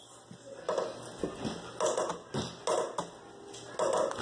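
Plastic action figures knocked together and against the phone in a play fight: a string of sharp clacks and rustling handling noise, the three sharpest knocks about two, three and four seconds in.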